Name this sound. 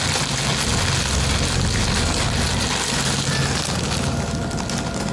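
rooster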